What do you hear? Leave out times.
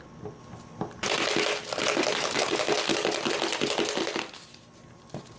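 Spatula stirring colorant into soap batter in a small plastic cup, with scattered light clicks and knocks against the plastic.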